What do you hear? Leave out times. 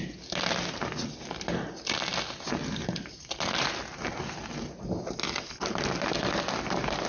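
Gym chalk being crushed and crumbled between bare hands: soft powdery crunches and irregular crackles.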